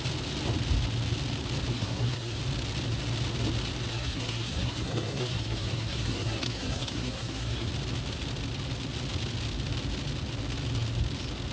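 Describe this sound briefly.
Rain falling on a moving car's windshield and body, with the hiss of tyres on the wet road over a steady low engine and road rumble.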